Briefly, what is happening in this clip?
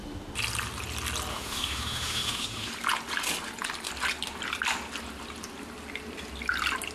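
Water splashing and dripping while manathakkali (black nightshade) leaves are washed in a bowl, with a hiss of water early on and many short, sharp drips and taps through the rest.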